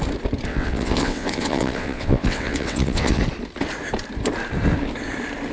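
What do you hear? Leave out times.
Mountain bike riding a dirt forest trail: knobby tyres rolling over the dirt with a steady rumble, and the bike's chain and frame rattling and clicking over bumps and roots.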